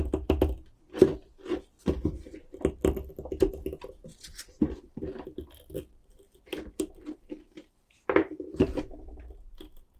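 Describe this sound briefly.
An old rubber gasket being pried and peeled out of the groove of a cast metal lamp ring by nitrile-gloved hands, giving irregular crackling, squeaking and rubbing, with sharp clicks of a screwdriver against the metal.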